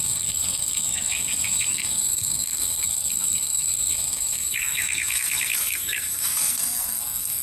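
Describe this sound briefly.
Insects shrilling steadily at a high pitch.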